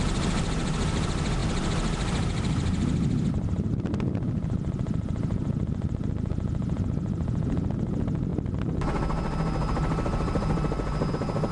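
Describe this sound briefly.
Helicopter running in flight, heard from inside the cabin.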